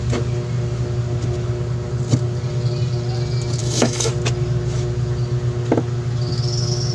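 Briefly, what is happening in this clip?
A kitchen knife slicing a red onion against a plastic cutting board.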